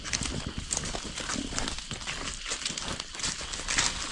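Dry forest leaf litter crunching and rustling in quick, irregular crackles.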